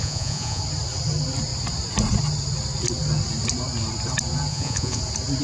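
Steady high-pitched insect chorus over a low background rumble, with a few sharp clicks in the middle.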